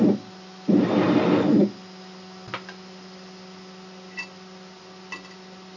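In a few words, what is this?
3D printer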